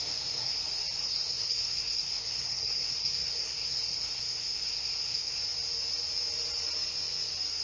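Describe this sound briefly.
Small quadcopter drone with guarded propellers running just above the floor, its motors giving a steady high-pitched whine over a low hum.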